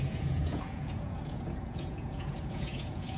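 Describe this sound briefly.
Water running from a kitchen tap into the sink, with scattered small clicks and knocks.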